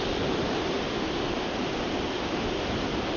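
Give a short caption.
Airflow rushing over a radio-controlled model plane (a Cessna 337 scale model) in flight, heard from its onboard camera as a loud, steady rush.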